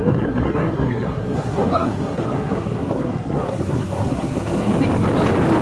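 A six-wheeled Brewster snowcoach's engine running loudly and steadily as the bus drives past close by.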